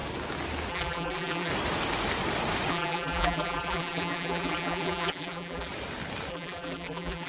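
Steady rain falling. About five seconds in, the sound cuts abruptly to slightly quieter rain with faint scattered drops.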